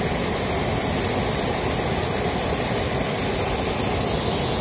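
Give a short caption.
Water pouring over a wide, low rock ledge into a foaming pool: a steady, unbroken rushing of falling water.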